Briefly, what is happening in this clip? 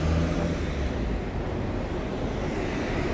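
Road traffic on a city street: a car driving along the road with steady engine and tyre noise.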